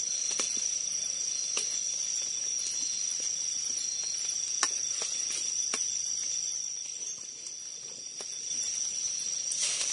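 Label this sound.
insects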